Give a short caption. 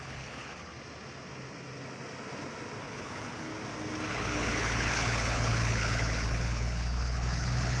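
Heavy Mitsubishi Fuso diesel truck approaching and passing close.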